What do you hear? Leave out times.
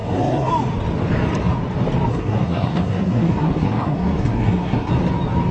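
Steady engine drone and road noise of a vehicle travelling at highway speed, heard from inside the cab.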